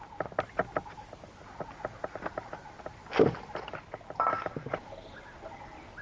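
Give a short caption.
Scattered clicks and knocks.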